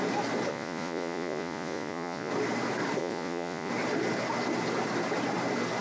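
Steady running and bubbling of water from a reef aquarium's circulation, with a faint steady high whine.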